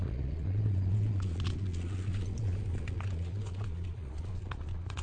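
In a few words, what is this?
leaves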